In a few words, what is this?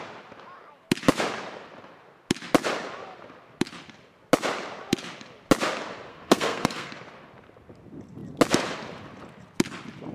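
fireworks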